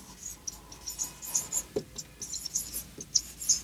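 A marker pen on a whiteboard, writing a word by hand: faint, short squeaks and scratches in quick, irregular strokes.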